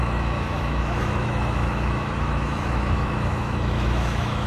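A large engine idling steadily, a low even hum that does not change.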